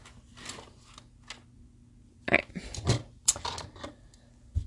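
A few light clicks and taps, bunched together a little past halfway through.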